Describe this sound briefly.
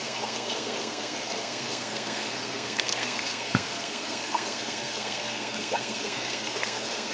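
Steady running water, a constant flow trickling and splashing, with a few light knocks.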